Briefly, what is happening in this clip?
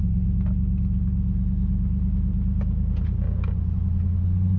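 Nissan truck's engine and freshly installed budget cat-back exhaust with new catalytic mid-pipes, heard from inside the cab while driving slowly: an extremely quiet, steady low drone.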